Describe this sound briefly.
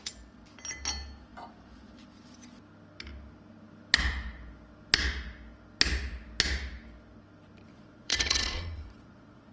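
Hot steel hissing in a series of short sizzles as it is dipped into a water barrel.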